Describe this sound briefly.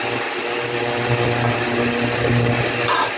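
Cooking liquid bubbling and sizzling in a wok over a steady mechanical hum, with a slotted spatula scraping the pan and a few short knocks against the pan and plate.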